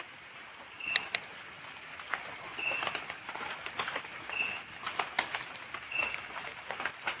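Light drizzle dripping onto tarpaulin and leaves, heard as scattered sharp taps over a steady chorus of night insects. One insect call is a high-pitched pulse about three times a second, and another is a lower chirp every second or two.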